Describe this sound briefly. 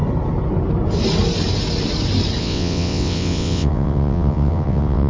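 Water hissing from a ready-mix concrete truck's wash-out hose as rubber boots are rinsed off.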